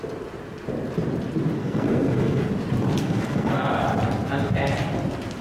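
Horse cantering on soft arena footing, its hoofbeats a dull, uneven thudding that grows louder from about half a second in as the horse comes closer.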